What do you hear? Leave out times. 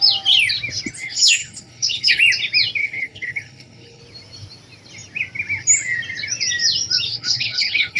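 Songbirds chirping and twittering in a busy dawn-or-dusk chorus.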